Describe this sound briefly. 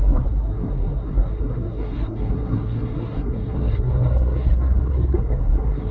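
Low, steady rumble of a car's engine and tyres heard from inside the cabin while driving on a city street, rising and falling a little with speed, with a few faint clicks.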